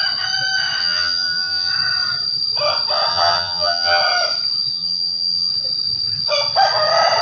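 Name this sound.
rooster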